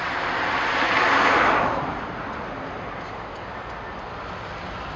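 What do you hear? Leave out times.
A car passes close by.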